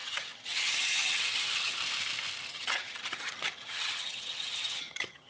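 Yellow mustard seeds poured from a plastic bag into a spice grinder: a steady rattling hiss lasting about four seconds, with a few sharp taps in it.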